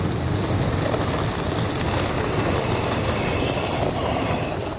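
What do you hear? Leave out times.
Steady wind rumble on the microphone.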